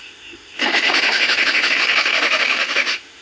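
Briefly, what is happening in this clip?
A hacksaw blade sawing through the hard plastic chassis of a toy model tractor in quick back-and-forth strokes.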